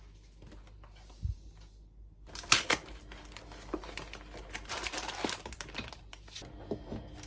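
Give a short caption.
Packaging of frozen spring rolls being handled: the plastic bag crinkling and rustling, with many light clicks and taps as the frozen rolls are set down on a baking-paper-lined tray.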